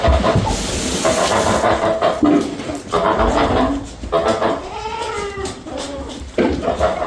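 Barnyard poultry calling: a run of short calls, with a longer wavering call about five seconds in.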